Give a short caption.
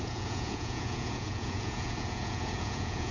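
John Deere CH330 sugarcane harvester, with its 6.8-litre six-cylinder diesel, running while it cuts and chops cane, together with the John Deere 5310 tractor hauling the cane trailer alongside: a steady, loud mix of diesel engines and machinery.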